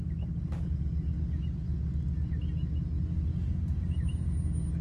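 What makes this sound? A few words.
vehicle engine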